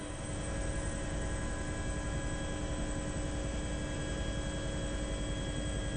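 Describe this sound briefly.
Helicopter in flight heard from inside the cabin.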